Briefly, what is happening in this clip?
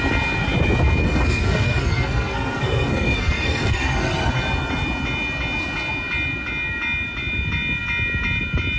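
Railroad grade-crossing warning bell ringing steadily over the rumble and clatter of the last cars of an intermodal freight train.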